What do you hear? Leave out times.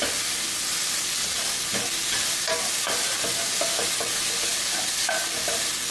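Onions, garlic, ginger and chili sizzling in oil in a stainless steel frying pan while a spatula stirs them, with a steady frying hiss and irregular scrapes and knocks of the spatula against the pan, some ringing briefly.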